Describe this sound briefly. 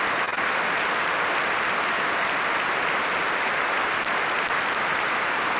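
Arena audience applauding steadily.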